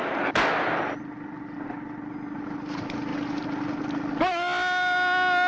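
Two sharp cracks about half a second apart, followed by a brief rushing noise, over a steady low hum. About four and a half seconds in, a man's long scream begins, held at one high pitch.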